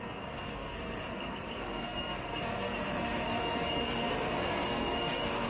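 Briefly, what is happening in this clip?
A train running by.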